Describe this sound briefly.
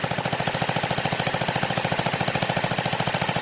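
12 hp Briggs & Stratton flathead engine on a riding mower running with a rapid, even firing beat, cold on its first start since fall.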